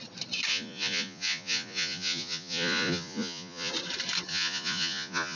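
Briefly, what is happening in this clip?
Small metal keychain and key clinking and rattling in the hands while a stuck rubber piece is worked loose from it: irregular light clicks and rustles.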